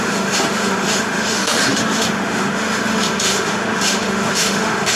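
A metal spoon scooping the seeds out of halved bitter gourd, giving faint scrapes and light clicks, with one sharp click a little under two seconds in. A steady low hum runs underneath.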